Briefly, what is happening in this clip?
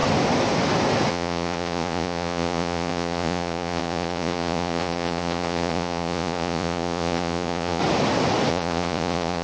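Waterfall cascading over boulders in a rocky mountain stream: a steady rushing of white water.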